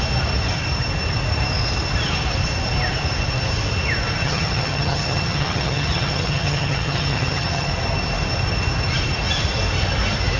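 Outdoor ambience: a steady low rumble with a constant thin high tone over it, and scattered short, falling bird chirps throughout.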